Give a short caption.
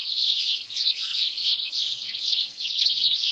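A flock of sparrows chirping continuously in a dense, overlapping chorus of short, quick notes.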